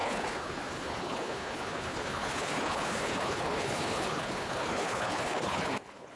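Sea surf breaking and washing up a sandy beach: a steady rush that swells every few seconds, cutting off suddenly about five and a half seconds in.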